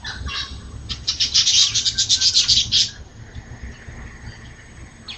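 Small songbird calling: a few short, high chirps, then a loud rapid trill of sharp repeated notes, about eight a second, lasting roughly two seconds.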